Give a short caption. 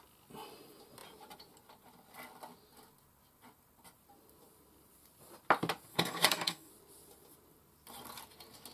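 Scattered clicks and taps of small hand tools and parts being handled on a workbench.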